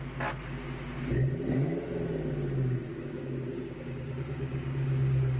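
1998 Mustang SVT Cobra's 4.6-litre DOHC V8 idling at the exhaust, with one quick rev about one and a half seconds in that rises and falls back to a steady idle.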